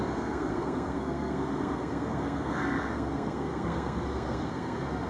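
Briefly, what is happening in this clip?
Several short horn blasts in quick succession.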